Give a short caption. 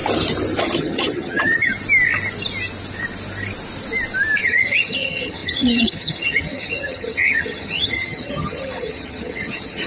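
Tropical forest ambience: insects drone steadily at a high pitch while birds give short chirping calls in clusters.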